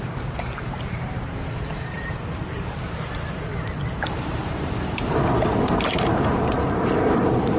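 Steady low outdoor rumble with small clicks. About five and a half seconds in, a tied brown paper bag on the wooden dock is grabbed by hand, and its paper rustles and crinkles for the next few seconds.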